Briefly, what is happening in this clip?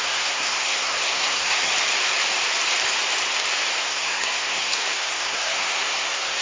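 Steady rain falling on waterlogged grass and standing floodwater, an even hiss with scattered sharp ticks of single drops hitting close by.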